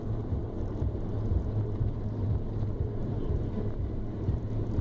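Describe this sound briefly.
Steady road noise of a car cruising on a motorway, heard from inside the cabin: engine and tyre drone with wind noise.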